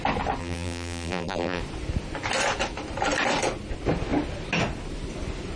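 A series of short knocks and rustles from things being handled and moved about in a kitchen, about half a dozen in all, the loudest two a little past halfway.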